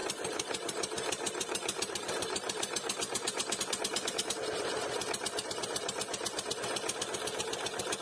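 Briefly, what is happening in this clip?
Fishing boat's engine running steadily with a fast, even beat.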